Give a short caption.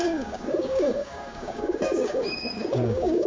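Several domestic Giribaz pigeons in a loft cooing at once, their coos overlapping and rising and falling in pitch without a break.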